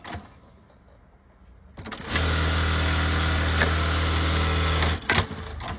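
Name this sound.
sewing machine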